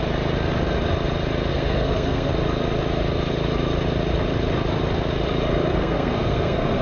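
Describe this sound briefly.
Mini bike's small single-cylinder engine under throttle, pulling from walking pace up to about 30 mph.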